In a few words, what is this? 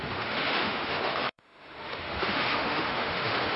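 wind and water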